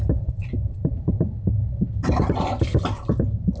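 A seasick man retching and vomiting: short, irregular gagging heaves, with a louder, harsher heave about two seconds in, over a steady low hum.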